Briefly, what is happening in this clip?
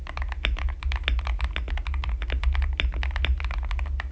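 Fast continuous typing on an MW65 custom mechanical keyboard with JWK Quartz v2 linear switches lubed with Krytox 205g0, Poron foam in the case and plate, and Soya Milk keycaps. A single knock comes before it.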